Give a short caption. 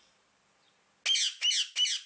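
Indian ringneck parakeet squawking.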